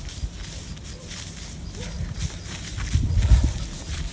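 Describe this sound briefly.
A person running down a hill through tall grass.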